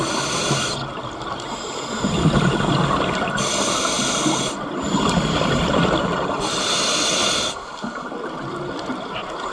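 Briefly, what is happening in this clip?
Scuba regulator breathing heard underwater.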